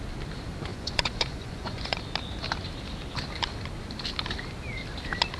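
Footsteps crunching and knocking on loose stones of a dry rocky streambed, in irregular sharp clicks. Faint short bird chirps can be heard behind them.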